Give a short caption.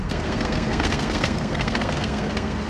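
Four-wheel-drive vehicle's engine running steadily while driving on a rough gravel track, with road and wind noise and scattered knocks.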